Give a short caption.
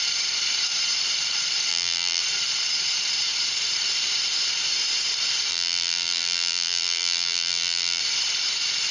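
Several mechanical wind-up alarm bells (Vintage Vanguard and Emdeko) ringing together while submerged in water, their fast strikes blurred into a steady, unbroken jangle of many high tones.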